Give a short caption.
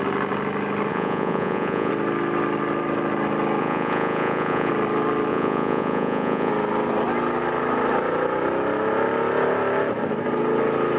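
Dodge mud truck's engine running hard under load.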